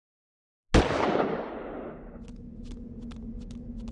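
A sudden loud bang breaks a dead silence about a second in, its noisy crash dying away over about a second. A steady hum remains, with a series of sharp clicks about two or three a second.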